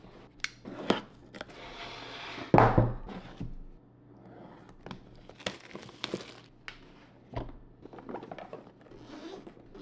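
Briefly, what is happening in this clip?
Clear plastic wrapping crinkling and being torn by hand, with scattered sharp clicks and knocks from handling.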